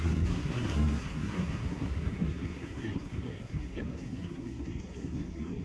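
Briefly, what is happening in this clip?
Boat motor running steadily.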